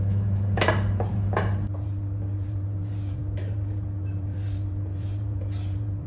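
A wooden spoon scraping and tapping softly against a nonstick pot as dry-roasted coconut is emptied into a bowl, with a few scattered light knocks over a steady low hum.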